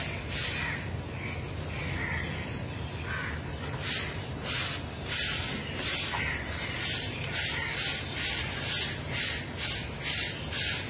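Straw hand broom sweeping a dirt yard: rhythmic swishing strokes, about two or three a second, most regular in the second half.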